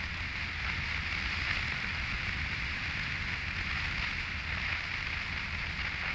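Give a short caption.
Steady wind rush on the microphone of a helmet-mounted camera on a Yamaha FJR1300 touring motorcycle riding at road speed, with tyre hiss on wet tarmac mixed in.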